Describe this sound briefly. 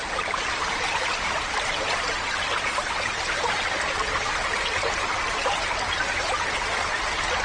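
Steady sound of a running stream, water trickling and splashing evenly without a break, used as the masking track of a subliminal affirmation recording.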